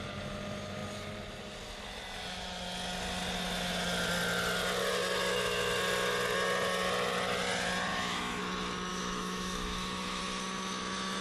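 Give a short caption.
Radio-controlled model helicopter flying, its engine and rotor whine running steadily.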